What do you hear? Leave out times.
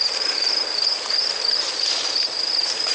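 Insects trilling steadily in a high, finely pulsing chorus. Brushing of leaves and footsteps come through as the camera is carried through dense garden plants.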